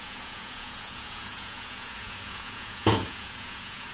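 Chopped onions and cumin frying in oil in a non-stick pan, a steady sizzle, as tomato puree is tipped in from a steel bowl. A single knock about three seconds in.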